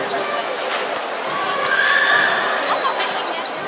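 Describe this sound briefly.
Basketball being dribbled on a hardwood court, with a few short bounces heard over a steady din of crowd voices and shouts in a large gym.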